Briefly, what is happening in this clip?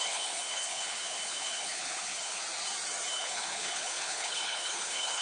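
One-step hair dryer brush, a hot-air dryer and round brush in one, blowing steadily, with a faint steady whine in the airflow.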